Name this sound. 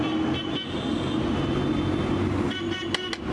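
traffic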